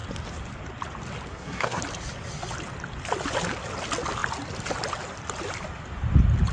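River water gurgling at the bank with scattered splashes as a hooked carp is played on a spinning rod; a loud low rumble, like wind on the microphone, comes in near the end.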